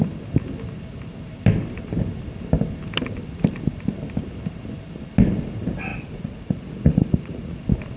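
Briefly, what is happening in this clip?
Fireworks salute.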